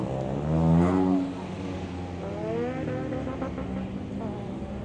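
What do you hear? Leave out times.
Cars in a slow parade driving past one after another, engines running at low revs.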